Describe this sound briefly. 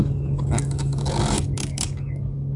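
Adhesive rubber rear-window spoiler strip being pressed onto the glass while its red backing tape is peeled away: light scraping and tearing.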